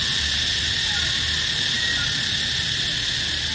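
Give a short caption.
A steady, high-pitched insect chorus, a drone in two even tones that holds without a break.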